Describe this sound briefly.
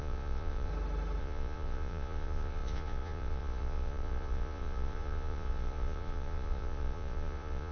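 Kubota M105S tractor's diesel engine idling, its note shifting a couple of times as the hydraulic top link is worked.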